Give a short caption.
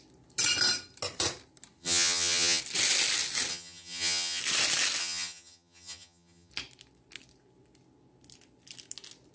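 Thin plastic crinkling and rustling as plastic dessert cups and utensils are handled while cream is filled into the cups, in several separate bursts with quiet gaps between.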